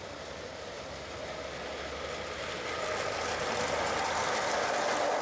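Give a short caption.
Gauge 1 model train, a locomotive hauling loaded coal wagons, running on garden track. It grows steadily louder as it approaches and passes close by.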